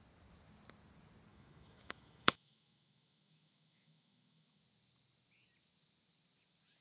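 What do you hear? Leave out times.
Wood campfire crackling with sharp pops.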